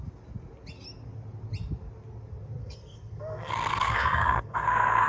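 Laughing kookaburra giving two long, raspy calls from about three and a half seconds in, a chick-like begging noise that the owner believes is the sound of feeding young. A few short, faint high chirps come before them.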